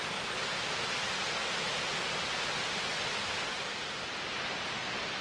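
A waterfall cascading over rocks: a steady, unbroken rush of falling water.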